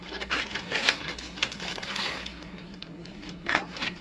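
Batteries being handled out of a blister pack and pressed into the slots of a plastic battery storage case: packaging rustling and small plastic clicks, with two sharper clicks near the end.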